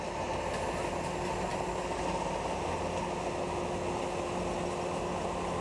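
Tracked rice combine harvester running steadily under load while it cuts lodged, flattened rice: an even engine drone with a low hum and a fainter steady tone above it.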